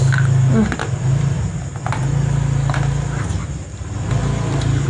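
A person chewing a homemade slab of ironed Milo chocolate, a few sharp crunches about a second apart, over a steady low hum that breaks off briefly now and then.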